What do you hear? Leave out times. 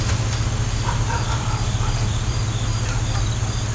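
Steady low hum with a faint, evenly repeating high ticking, broken by a few scattered sharp knocks and clicks.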